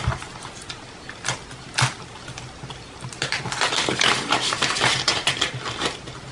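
Paper banknotes rustling and flicking as they are handled and counted, with the crinkle of a clear plastic zip envelope as the cash is slid into it. The rustling comes in a quick flurry from about three seconds in.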